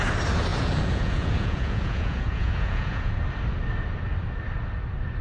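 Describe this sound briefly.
Jet airliner's turbofan engines at takeoff power heard from inside the cabin, a loud steady roar over a low rumble, as the aircraft lifts off and climbs.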